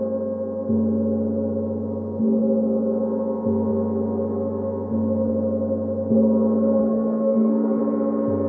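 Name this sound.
gong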